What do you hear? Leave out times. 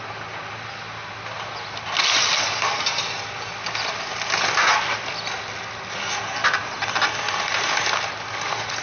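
A Hitachi Zaxis excavator's diesel engine runs steadily while its demolition grab tears into a bungalow's walls.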